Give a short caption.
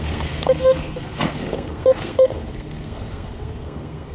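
XP Goldmaxx Power metal detector giving short beeps in small clusters as its coil is passed over the dug spot, signalling a metal target in the soil. Between the beeps a spade cuts and turns the turf with crunching, scraping clicks.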